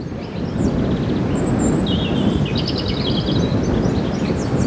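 Several songbirds singing in short trills and repeated chirps over a steady low rumble of wind on the microphone. The sound fades in at the start.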